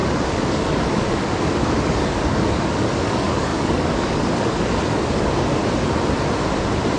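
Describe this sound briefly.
Steady rushing of a stream's flowing water over rocks.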